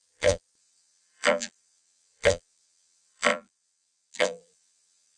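Clock ticking once a second: five evenly spaced ticks.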